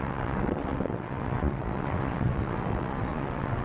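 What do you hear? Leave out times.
Steady outdoor traffic noise with a low engine hum that comes and goes, cut through by scattered sharp bangs of fireworks bursting at a distance.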